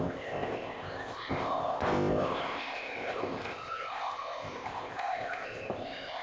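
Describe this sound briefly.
Heavy thuds of wrestlers hitting each other and the wrestling ring's boards and mat.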